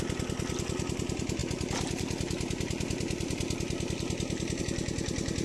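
Small engine running steadily with a fast, even beat, about ten beats a second.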